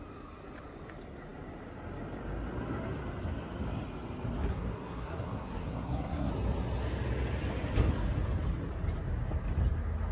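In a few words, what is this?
level crossing alarm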